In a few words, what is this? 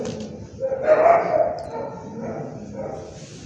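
dog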